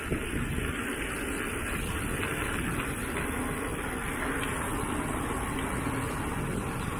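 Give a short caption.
E-mountain bike rolling downhill on a gravel road: steady rumble and rattle of the tyres over loose stones.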